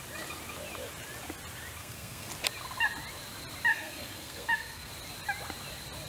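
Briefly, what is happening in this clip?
Great crested grebe calling.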